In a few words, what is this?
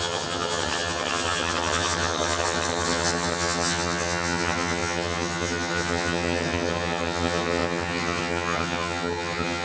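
steam train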